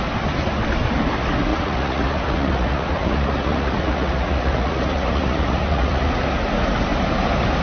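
Steady rush of flowing stream water, a continuous even noise with no pauses.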